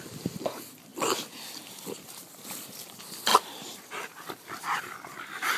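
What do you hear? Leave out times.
English bulldogs panting and breathing hard in short, irregular puffs.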